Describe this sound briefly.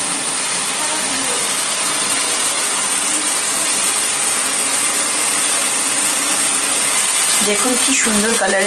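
Chicken bharta gravy with peas simmering and sizzling in a kadai over a gas flame, a steady bubbling hiss.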